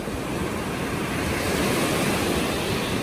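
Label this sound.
ocean waves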